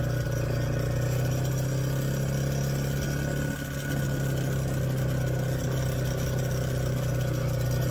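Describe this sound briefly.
Small farm vehicle's engine running steadily as it drives along.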